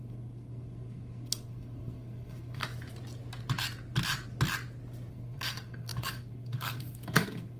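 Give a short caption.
Paper die-cut flower pieces being handled, pressed and stuck down on a notebook page with a tape runner: irregular short crinkles, taps and clicks, over a steady low hum.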